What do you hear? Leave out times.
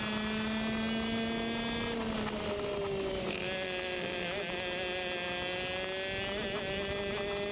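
Racing kart engine running at high revs, heard from on board the kart.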